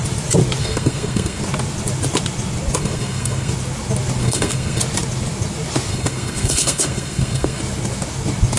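Scattered light clicks and taps of plastic and small parts as the rear plastic casing of a Toshiba LED TV is worked open by hand, with a quick cluster of clicks about six and a half seconds in, over a steady low hum.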